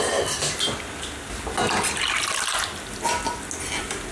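Water being poured and splashing into a pan of sambar, mostly in a short spell about two seconds in, with a few light clicks of the wooden spatula in the pan.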